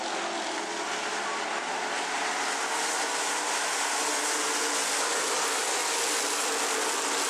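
Engines of a pack of pure stock dirt-track cars running hard around the oval, a dense steady engine noise that swells louder in the second half.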